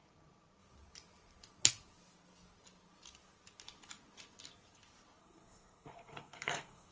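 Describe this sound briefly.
Plastic K'nex rods and connectors clicking together as they are fitted by hand.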